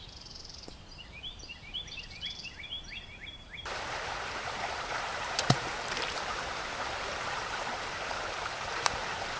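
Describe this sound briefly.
Outdoor ambience: a bird sings repeated phrases of quick downslurred high notes over a steady high note.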